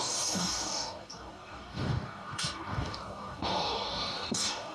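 A metal spoon and bamboo skewers clinking and tapping against a ceramic plate as peanut sauce is spooned over skewered food: a few soft knocks and two sharp clinks, with a breathy hiss near the start.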